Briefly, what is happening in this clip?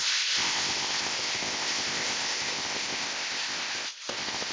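High-voltage arcs crackling loudly in a rapid, continuous buzz of sparks, striking from an electrode onto the foil of a homemade drain-pipe capacitor that has been pushed past its design voltage.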